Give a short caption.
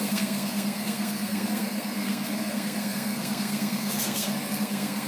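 A steady low hum over a faint even hiss while a pot of thickening milk-and-rice pudding simmers on the stove.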